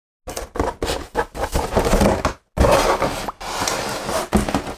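A cardboard toy box being handled and turned over: rubbing and scraping of the cardboard, broken by several sharp knocks, starting about half a second in.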